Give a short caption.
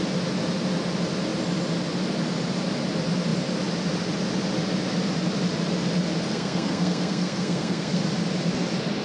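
Cable car station machinery running: a loud, steady mechanical hum with a low drone.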